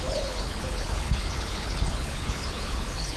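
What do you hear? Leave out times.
Birds chirping and calling over a steady background hiss.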